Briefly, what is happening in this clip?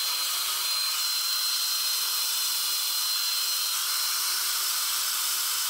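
Handheld hair dryer running steadily, blowing on hair: an even rushing hiss with a thin high-pitched whine.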